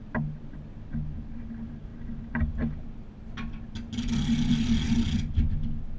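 Clicks and knocks of the bow hook and strap being handled on the jet ski trailer, then a rasping burst lasting just over a second, over the steady low hum of an idling truck engine.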